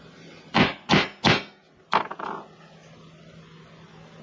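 Three quick hammer blows on a steel letter stamp, punching a letter into a small brass spinning-top piece, followed by a lighter, short clatter of metal on metal.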